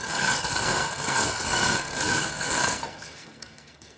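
Manual chain hoist being hauled by hand, its chain rattling through the block as it raises a specimen tank lid; the rattling stops about three seconds in.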